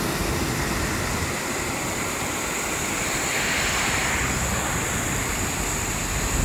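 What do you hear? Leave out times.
Steady rush of water from an overflowing lake cascading down a rocky stream channel.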